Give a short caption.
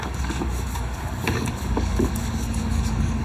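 Electric drill with a paddle mixer running steadily with a high whine, stirring paint in a bucket.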